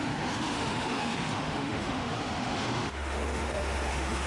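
Steady hiss of heavy rain and car traffic on a wet street. About three seconds in it cuts off abruptly to a quieter room with a low steady hum.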